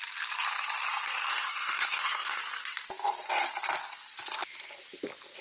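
Ice cubes crackling in a plastic cup of iced coffee with a steady fizzing hiss, then a few sharp plastic clicks and rattles about three to four seconds in as a lid and straw go onto the cup.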